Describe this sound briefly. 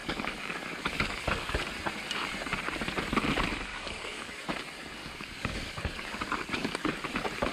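Mountain bike riding down a dirt trail: a steady rush of tyre and riding noise with frequent knocks and rattles from the bike over rough ground.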